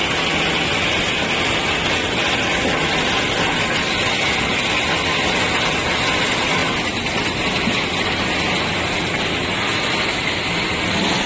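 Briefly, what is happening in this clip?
Puffed-snack processing line running: a steady mechanical hum and hiss from the conveyors and fan.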